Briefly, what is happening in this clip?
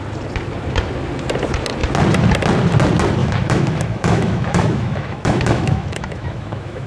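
Aerial firework shells bursting overhead.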